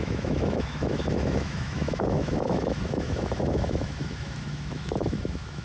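Wind buffeting the microphone in irregular gusts, loudest around the middle.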